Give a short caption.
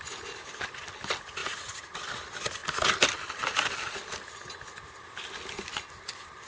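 A small cardboard box being opened and its contents handled: cardboard and plastic blister packs crinkling and rustling.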